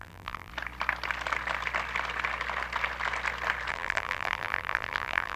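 Outdoor audience applauding, rising to a steady clapping about half a second in.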